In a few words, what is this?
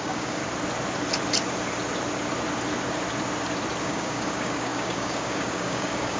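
scissors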